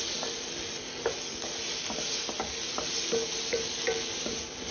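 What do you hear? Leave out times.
Tomato wedges and spring onion whites sizzling in a hot non-stick wok while a wooden spatula stirs them, with scattered taps of the spatula on the pan.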